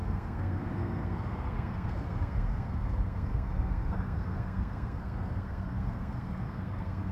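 Steady low hum of marine diesel engines, with a faint outdoor hiss behind it.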